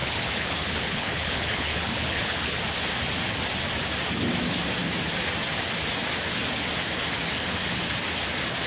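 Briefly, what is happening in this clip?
Rain falling steadily as an even hiss, with low rumbles of thunder.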